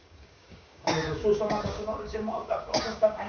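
A man speaking, starting about half a second in after a short pause.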